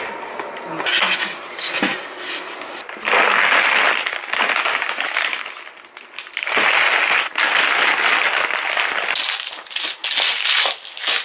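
Plastic packaging bags crinkling as they are handled and unwrapped, in irregular bursts that come thicker near the end.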